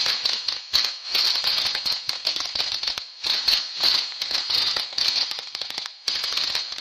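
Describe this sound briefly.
Ground fountain firework spraying sparks with a steady hiss.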